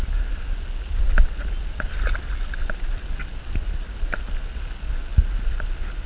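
Wind rumbling on the microphone, with a scattered handful of light clicks and taps.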